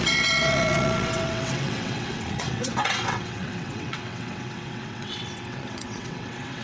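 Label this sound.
metal clink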